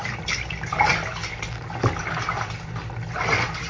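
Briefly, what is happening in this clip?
Bathwater splashing and sloshing in a bathtub as a wet Rottweiler puppy moves and is washed: a few irregular splashes over a low steady hum.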